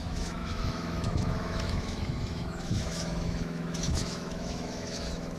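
An engine running steadily with an even hum, and short crackles now and then that fit footsteps through dry leaves.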